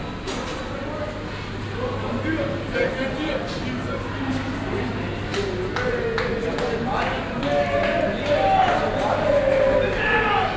bahnhof / station alexanderplatz - saturday night ambience
bahnhof / station alexanderplatz, saturday night ambience, rude atmosphere, soccer fans shouting and singing
Berlin, Germany, 9 January 2010, 23:00